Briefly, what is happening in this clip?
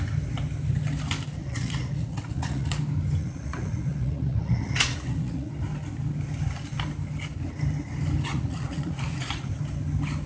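Paper fast-food wrappers and a paper bag rustling and crinkling as they are handled, in irregular bursts, over a steady low hum.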